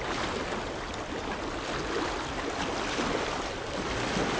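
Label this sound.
lake water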